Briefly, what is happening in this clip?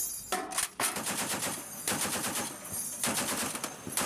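M2 .50 caliber heavy machine gun firing repeated bursts of automatic fire.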